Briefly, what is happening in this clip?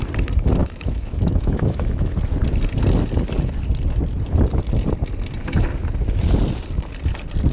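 Wind buffeting the camera microphone as a mountain bike rides over a rough, stony singletrack, with irregular knocks and rattles from the tyres and bike over the bumps.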